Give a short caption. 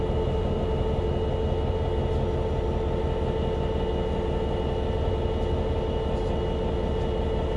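EMD 12-710G3C-EC turbocharged two-stroke V12 diesel prime mover of an F59PHI passenger locomotive idling, a steady, even low rumble with constant whining tones over it.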